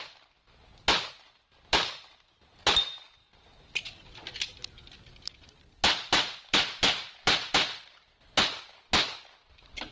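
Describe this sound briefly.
Pistol fire on a practical-shooting stage.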